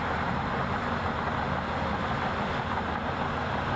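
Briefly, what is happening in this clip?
Heavy diesel earthmoving machinery running steadily, an engine with a low, even drone under a dense mechanical clatter, with a few faint clicks.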